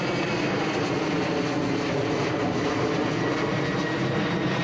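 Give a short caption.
Embraer 195 airliner's twin turbofan jet engines at climb power as it passes overhead after takeoff.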